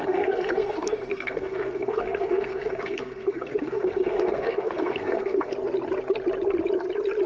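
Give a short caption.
Thrustme Kicker 1000-watt electric outboard heard underwater: a steady motor whine of a few held tones.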